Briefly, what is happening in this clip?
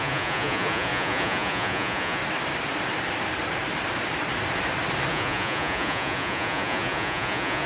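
Steady, even background hiss, with a few faint clicks.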